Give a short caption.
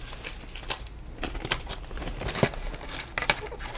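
Packaging crinkling and rustling, with a few scattered light knocks and clicks as tool parts are handled and packed away.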